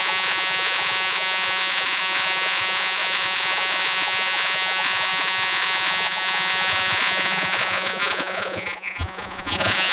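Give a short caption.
Corded electric drill, rated 500 W and 2000 RPM, spinning a cardboard-housed RC truck rear axle with a locked differential through its driveshaft, with a steady loud whir of motor and gears.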